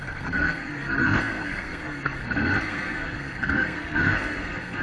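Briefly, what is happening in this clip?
A vehicle's engine running under way, revving up and down several times in quick succession.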